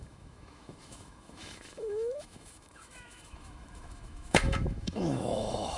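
A 140 lb English longbow loosed: a sharp crack about four and a half seconds in, then a second sharper sound and the rushing whoosh of the arrow in flight, falling in pitch.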